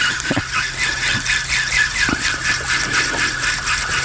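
Spinning reel running with a fast, even rattle of clicks over a steady whir.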